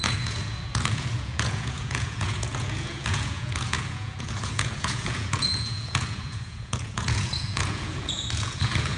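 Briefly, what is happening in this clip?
Basketball bouncing repeatedly on a hardwood gym floor as it is dribbled and shot, with short high sneaker squeaks here and there over a steady low rumble.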